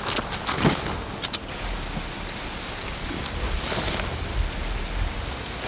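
Camping gear being handled: a nylon tent bag rustling and a sharp knock with a brief bright clink about a second in as the aluminium poles are taken out. Then tent fabric rustles over a steady hiss.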